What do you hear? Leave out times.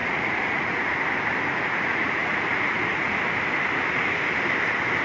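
Floodwater rushing through a breached river embankment: a steady, loud rush of turbulent water.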